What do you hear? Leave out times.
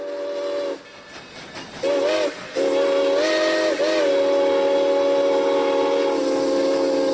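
Air-powered hand tool working at the driving-wheel crank pins of a steam locomotive.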